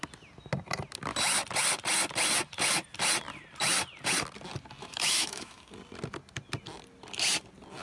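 Power drill driving a long exterior screw through a plastic mounting bracket into vinyl siding, run in a string of short trigger bursts, about a dozen, that come quickest in the middle and thin out near the end, as the screw is run all the way in.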